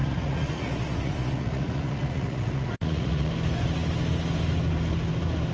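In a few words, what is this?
bus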